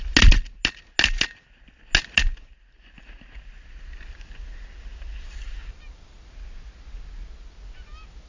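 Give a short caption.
Geese honking loudly.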